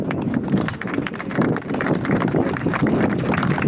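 Small crowd applauding: many uneven, overlapping hand claps.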